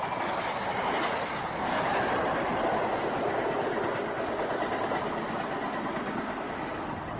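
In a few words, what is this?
passenger train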